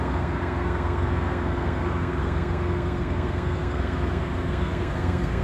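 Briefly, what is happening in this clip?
Scania Omnidekka double-decker bus's diesel engine running with a steady hum, heard from the upper deck.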